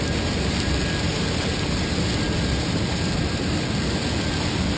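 Steady rushing noise of water pouring out of a canal lock's outflow pipe into a small basin while the lock's water level evens out.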